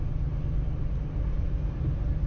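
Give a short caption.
Steady low rumble of a semi-truck's diesel engine and road noise, heard from inside the cab while driving.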